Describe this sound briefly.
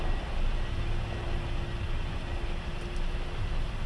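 Road traffic at a level crossing: the engines of queued cars running with a steady rumble.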